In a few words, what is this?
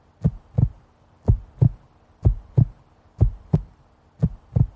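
heartbeat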